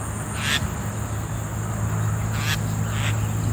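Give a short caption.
Javan mynas giving short, sharp calls at irregular intervals, over a steady high hiss and a low hum.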